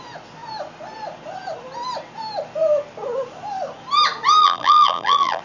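Three-week-old German Shepherd puppy whining, a steady string of short cries that rise and fall in pitch, about three a second, getting louder about four seconds in.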